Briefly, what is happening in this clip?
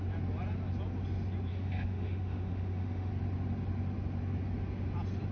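Truck engine running steadily at cruising speed, heard from inside the cab, with a constant low hum and road noise.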